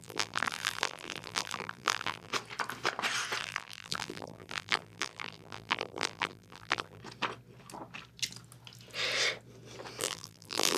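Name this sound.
chewing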